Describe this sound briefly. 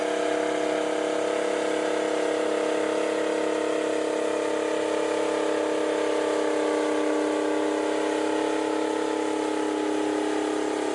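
Big four-wheel-drive tractor diesel engines running steadily under heavy load, pulling a 20-bottom moldboard plow.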